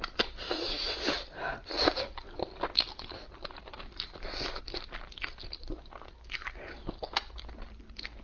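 A person eating braised pork on the bone: wet biting, chewing and lip-smacking, with a quick irregular run of small clicks and occasional crunches.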